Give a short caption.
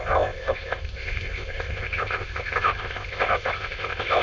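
Water splashing and lapping in a swimming pool as people swim, with scattered small splashes and a couple of sharp knocks.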